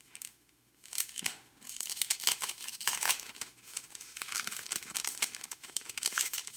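A 1993 Topps baseball card pack's wrapper being torn open and crinkled by hand, with the cards sliding out. It starts about a second in and runs on as a dense, irregular crackle.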